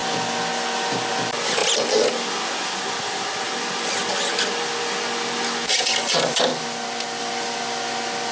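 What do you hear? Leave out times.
Sharp knocks on the wooden cabinet as its panels are fitted, single or in quick groups of two to four, over a steady workshop machine hum.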